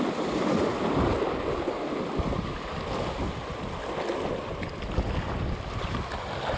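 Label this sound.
waves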